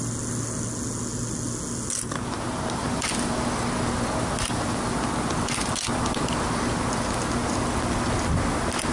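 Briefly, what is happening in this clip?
Distant Airbus A330 twin turbofans at takeoff power on the takeoff roll.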